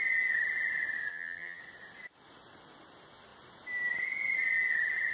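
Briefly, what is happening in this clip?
A tinamou's call.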